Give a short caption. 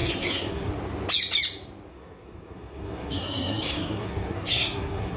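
Young green Psittacula parakeets calling in short bouts.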